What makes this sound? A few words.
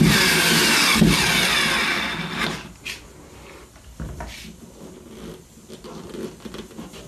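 power screwdriver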